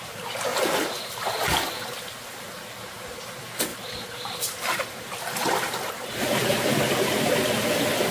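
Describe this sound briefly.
Running water trickling.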